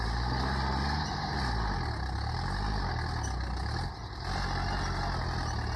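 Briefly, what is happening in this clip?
Ford 6600 tractor's three-cylinder diesel engine working under load while dozing soil with its front blade. Its pitch rises and falls over and over as the load changes.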